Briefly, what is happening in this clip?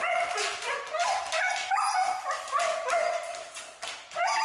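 Siberian husky shut in a wire crate, howling and whining in long bouts of wavering, up-and-down yowls with short breaks between them, protesting confinement in the crate. Short clicks and rattles run under the calls.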